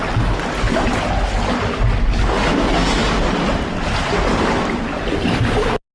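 Water sloshing and splashing around people in the water, a steady rush with a few small splashes; it cuts off suddenly near the end.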